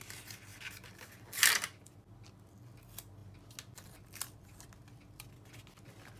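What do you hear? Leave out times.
Washi tape pulled and torn off in short, sharp rips and pressed onto a kraft cardboard card protector.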